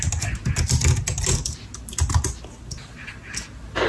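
Typing on a low-profile computer keyboard: a quick run of light key clicks that thins out to a few scattered taps after about two and a half seconds.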